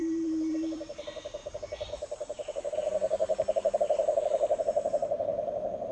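Frog call: a fast pulsing trill that swells over a few seconds and then slowly fades, with a thin high insect buzz over part of it.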